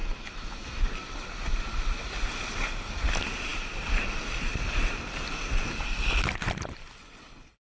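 Shallow sea surf washing and sloshing around a wader, heard through a GoPro's microphone with wind noise, and a few sharp knocks or splashes, the loudest about six seconds in. The sound cuts off abruptly near the end.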